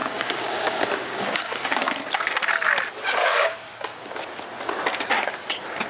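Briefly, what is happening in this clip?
Skateboard wheels rolling on smooth concrete, a steady hiss studded with clicks and clacks from the board.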